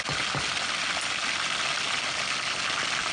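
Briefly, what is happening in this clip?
Chicken wings deep-frying in hot canola oil: a steady bubbling sizzle.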